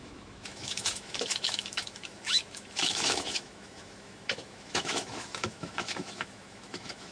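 Items being packed by hand into a round storage ottoman: plastic pouches rustling and a notebook knocking against the inside, in scattered short clatters. The louder ones come about three seconds in and again about five seconds in.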